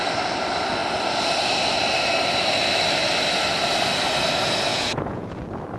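F-35's Pratt & Whitney F135 turbofan running at taxi power close by: a steady, rushing jet whine with several high tones held over it. About five seconds in it cuts off abruptly to a fainter, rougher jet rumble heard from afar, with wind on the microphone.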